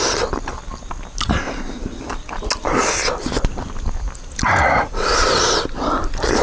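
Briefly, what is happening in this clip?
A person chewing a mouthful of rice and pickle with wet mouth smacks and sharp clicks, eating by hand.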